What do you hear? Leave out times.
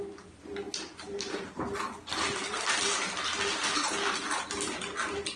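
Lay's foil crisp packets crinkling and rustling as they are opened and handled, with potato chips being crunched. The sound is a run of short, irregular crackles.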